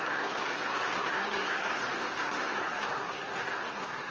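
Church congregation applauding, a steady clapping that slowly dies away near the end.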